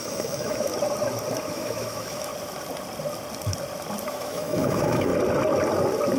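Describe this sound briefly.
A scuba diver breathing through a regulator underwater.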